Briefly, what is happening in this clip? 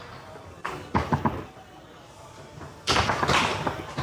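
Foosball table in play: sharp plastic clacks and knocks as the ball is struck by the men and rebounds off the table, with quick rattling runs of clicks as the rods are worked.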